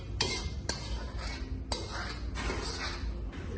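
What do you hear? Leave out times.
A metal ladle scraping and clanking against a steel wok as food is scooped out and served, with several sharp clinks of metal on metal.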